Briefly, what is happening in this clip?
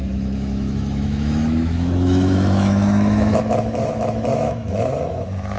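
Engines of lowered, modified classic Japanese cars revved repeatedly as the cars pull away one after another, the pitch climbing and falling through several revs, with a few steadier stretches between them.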